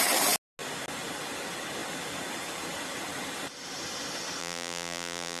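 Rushing water of a small waterfall for under a second, cut off abruptly, then a steady even rushing hiss of jet aircraft in flight.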